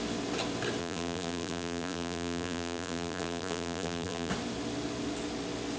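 Soft, irregular taps of a paintbrush dabbing thick oil paint onto a stretched canvas, a couple of taps a second, stopping about four and a half seconds in. Under them runs a steady low hum.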